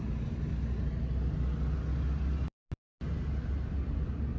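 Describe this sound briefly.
Steady low rumble of a car's engine and road noise heard from inside the cabin while driving.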